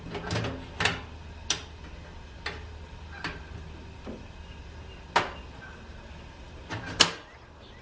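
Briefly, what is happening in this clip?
A series of sharp metal clicks and clacks as a butane canister is fitted into a Coleman portable butane stove.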